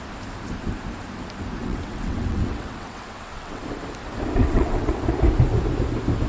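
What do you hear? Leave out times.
Steady rain hissing with rolling thunder rumbling beneath it.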